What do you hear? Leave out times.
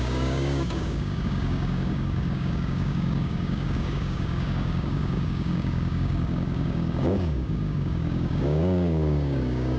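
Suzuki GSX-R1000 K8's inline-four engine running at low revs in slow riding.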